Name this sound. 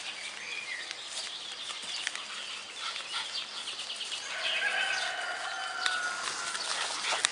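animal calls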